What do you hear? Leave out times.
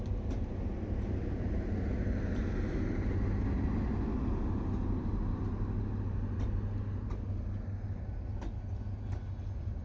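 Passenger train coaches rolling past close by, with a continuous low rumble and wheels clacking irregularly over rail joints.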